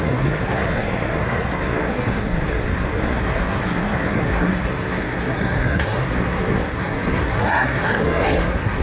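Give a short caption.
Steady rumble of road traffic and wind heard from high above a busy road.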